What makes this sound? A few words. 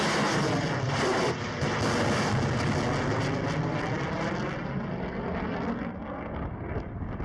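missile launch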